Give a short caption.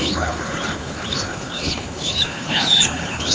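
Bulbul nestlings cheeping at the nest as the adult feeds them.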